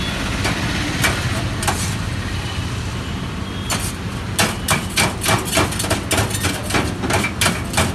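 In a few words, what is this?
chopping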